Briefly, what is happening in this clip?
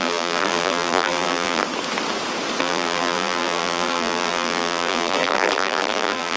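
Steady rain falling through tree foliage, with sharp drops striking close by.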